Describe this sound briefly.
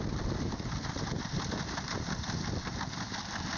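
Tractor engine running steadily under load, driving a Bunning Lowlander 150 HD muck spreader whose sludge-cake augers are flinging out biosolids, a dense continuous machine noise.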